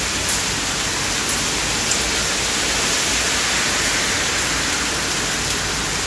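Steady rainfall: an even hiss of rain with a few sharp ticks of drops scattered through it.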